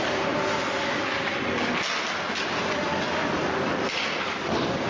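Steady din of a hockey game in a rink, with a sharp knock about two seconds in and another about four seconds in.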